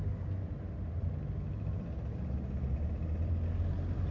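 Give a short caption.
A steady low rumble with a few short, sharp snips of scissors cutting through plush fabric.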